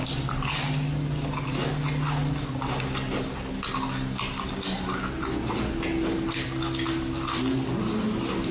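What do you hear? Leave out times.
Close-up crunchy bites and chewing of a sesame-coated chocolate sandwich biscuit, many sharp irregular crunches. A steady low hum runs underneath.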